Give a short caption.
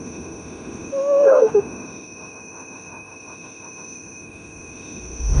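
Lionesses calling softly to their cubs.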